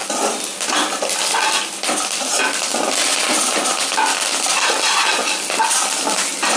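Slotted stainless-steel spatula stirring and scraping dry-roasting grated coconut, coriander seeds and dried red chillies around a stainless-steel kadai on a low flame: rapid, irregular rasping scrapes of metal on metal through the dry, granular mixture, several strokes a second.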